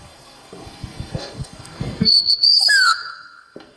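Sound-system microphone feedback: a loud high whistle sets in about two seconds in, holds for nearly a second, then drops abruptly to a lower tone that fades away. Before it come low knocks and rustling.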